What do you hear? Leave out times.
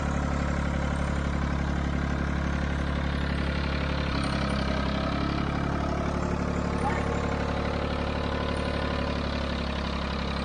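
Old Ford backhoe engine running steadily, freshly revived after sitting unrun for years.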